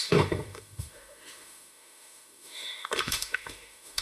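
A short loud burst at the very start, then quiet, then a cluster of light clicks and knocks about three seconds in and one more click near the end: small objects being handled.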